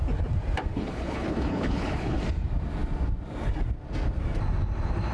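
Fishing boat's engine running steadily with a low rumble, on a sea trial just after the engine was repaired. A sharp knock or two on deck near the start.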